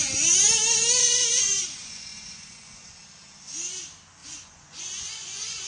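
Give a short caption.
Nitro engine of a radio-controlled monster truck revving again and again in short bursts. Each burst is a whine that rises and falls in pitch, and the engine drops back to a lower idle between bursts.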